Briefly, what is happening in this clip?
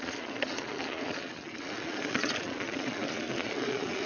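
Transition Spur 29er mountain bike rolling fast down dry dirt singletrack: a steady rush of tyre and wind noise, with scattered clicks and rattles from the bike over the rough ground.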